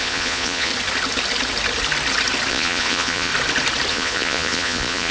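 Steady splashing and trickling of a small rock waterfall pouring into a garden koi pond, with a few brief low thumps.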